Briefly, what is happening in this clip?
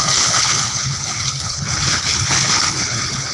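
A person moving through leafy undergrowth.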